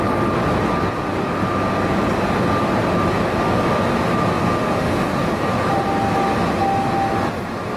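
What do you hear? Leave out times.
Washington Metro train standing at the platform with its doors open: a steady loud hum with a thin high whine held throughout.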